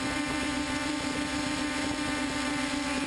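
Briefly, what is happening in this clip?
The motors and propellers of a DJI F550 hexacopter running in flight, heard close up from the camera on board as a loud, steady hum. The pitch wavers slightly as the throttle shifts.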